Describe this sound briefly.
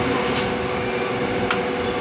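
Konzert KCS-212 amplifier's FM tuner scan-searching the band.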